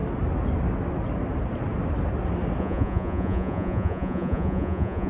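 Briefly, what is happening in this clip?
City street ambience: a steady wash of traffic noise with the low hum of passing engines.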